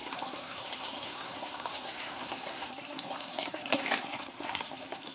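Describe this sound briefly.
Chicken curry simmering and bubbling in a steel pot while a metal ladle stirs it, clicking and scraping against the pot.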